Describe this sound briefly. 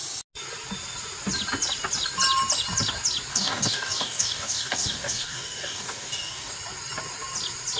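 Steady high buzzing of forest insects.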